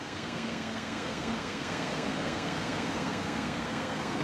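Steady rush of ocean surf breaking on a sand and stone beach, swelling slightly over the few seconds.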